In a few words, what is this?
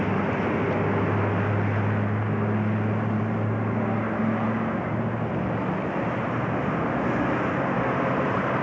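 traffic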